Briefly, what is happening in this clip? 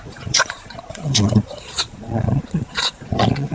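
English Bulldog growling while biting and chewing a tree branch.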